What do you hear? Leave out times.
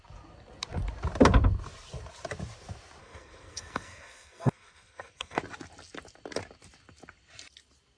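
Handling noises in a car's cargo area.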